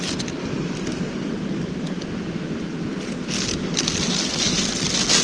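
Thin plastic carrier bag rustling and crinkling as a gloved hand shifts the wet fish inside it, in two spells: briefly at the start and again for the last couple of seconds. A steady low rumble runs underneath.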